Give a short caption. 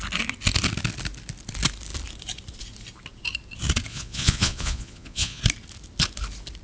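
Utility-knife blade shaving and scraping dry, brittle bars of soap, crackly scraping strokes coming in bursts with short pauses between them.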